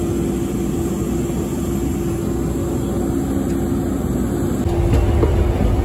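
Steady drone of a parked airliner and its apron machinery: a constant hum over a low rumble, which grows heavier about four and a half seconds in.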